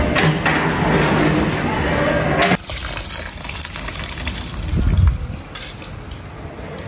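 A steady rushing noise with a low hum for about three seconds, then, after a sudden drop, quieter sloshing of water as soaked rice is scooped up by hand and let fall back into a pot of water.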